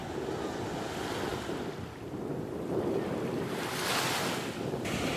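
Surf washing onto a sandy beach, with wind buffeting the microphone; a wave swells loudest about four seconds in.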